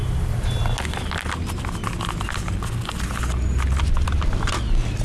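Garden soil being scooped by hand and dropped into a large flowerpot: a run of short scrapes and soft knocks over a steady low rumble.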